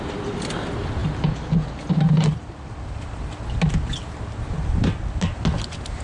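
A dip net scooping in a skiff's live bait well, with water sloshing loudest about two seconds in, then a few sharp knocks as the net's handle and the well bump against each other and the deck as the net is set down.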